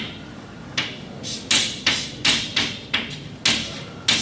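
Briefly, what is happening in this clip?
Chalk tapping and scraping on a blackboard as an equation is written out.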